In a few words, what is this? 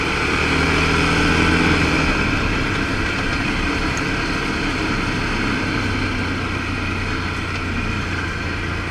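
ATV engine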